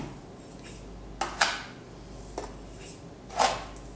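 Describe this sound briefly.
A metal spoon clinking against a jar as raw cane sugar is spooned into a Thermomix mixing bowl: about five sharp clinks.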